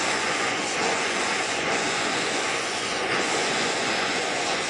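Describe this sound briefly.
Oxy-fuel torch flame hissing steadily while brazing a steel key strip.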